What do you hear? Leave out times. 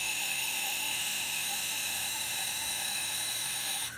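Logan 10-inch lathe running, boring out a brass bushing in four cutting passes. Each pass is a high, steady cutting whine over the lathe's steady hum.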